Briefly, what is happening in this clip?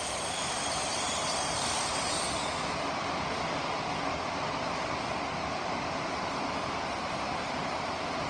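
SMRT CT251 metro train running underground, heard from inside the carriage: a steady rumble and rush of wheels on rail and tunnel air.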